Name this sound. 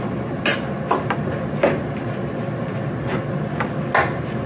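cooking utensils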